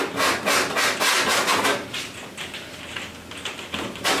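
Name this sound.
painting knife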